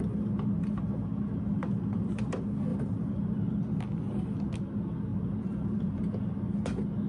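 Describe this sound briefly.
A steady low machine hum with scattered light clicks and knocks.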